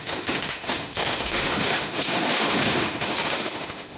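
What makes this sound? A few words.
plastic packet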